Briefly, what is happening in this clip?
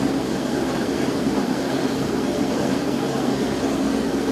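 Four-engine turboprop transport, an LC-130 Hercules, running with a steady drone and a low hum of a few fixed tones.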